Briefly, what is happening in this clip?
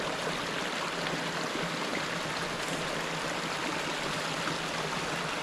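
A small mountain brook running steadily, its water rushing and splashing over rocks and little cascades.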